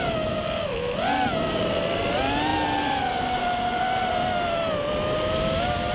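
FPV quadcopter's motors and propellers whining, the pitch rising and falling with the throttle and dipping sharply about a second in.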